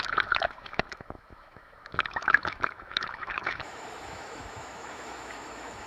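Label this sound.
water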